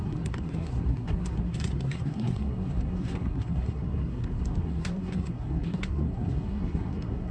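Steady cabin drone of an Airbus A330-900neo in flight, with small clicks and crinkles as the aluminium foil lid of a meal tray is handled and peeled back. The drone jumps louder near the end.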